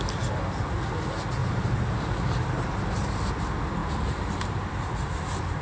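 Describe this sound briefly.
Busy street ambience: a steady low traffic rumble with indistinct voices and scattered small clicks.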